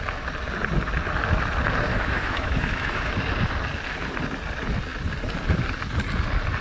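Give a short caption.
Wind rushing over a handlebar-mounted camera's microphone, with the rumble of a mountain bike's tyres and rattling of the bike over a rocky dirt trail on a fast descent.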